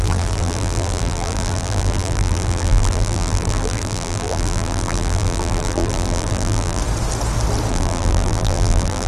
Stankovany, Slovenská republika - Mineral spring in Rojkov
mineral spring in Rojkov travertine heap
Stankovany, Slovakia, 29 August 2012